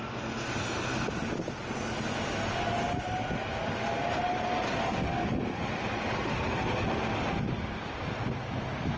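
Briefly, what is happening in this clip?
SEPTA Silverliner V electric multiple-unit train pulling out of a station and accelerating away: a steady electrical hum while it stands.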